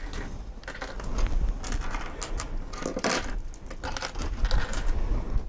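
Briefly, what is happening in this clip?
Metal costume-jewelry earrings jingling and clicking as they are handled.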